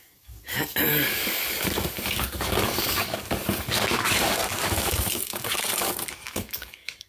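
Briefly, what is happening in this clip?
A bag of dry cat food crinkling as it is opened and handled.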